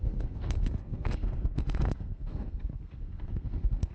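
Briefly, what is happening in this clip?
Horse-drawn wagon clattering away on a dirt road.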